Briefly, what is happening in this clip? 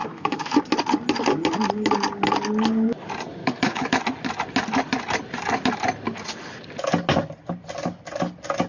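Steel chains clinking and rattling against a hydraulic bottle jack and a steel bar.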